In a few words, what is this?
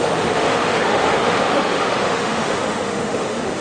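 ocean waves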